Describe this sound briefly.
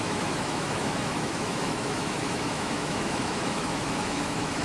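Steady, even rushing noise of a french fry processing line's machinery and running water, with no distinct hum, beat or strike.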